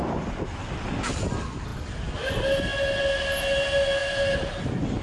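A horn sounds one steady note for about two seconds, over wind buffeting the microphone of a moving bike.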